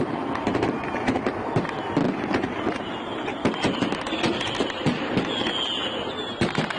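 Aerial fireworks display: a dense barrage of shell bursts, many sharp bangs and crackles in quick succession.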